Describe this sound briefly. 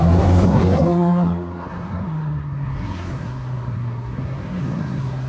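2020 Ford Mustang's 2.3-litre turbocharged four-cylinder with a full turboback exhaust, accelerating with its note rising.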